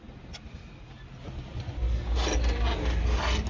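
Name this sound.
diesel engine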